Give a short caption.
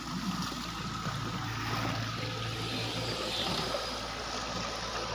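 Hitachi hydraulic excavator's diesel engine running steadily with a constant low hum, over the sound of shallow river water flowing around it.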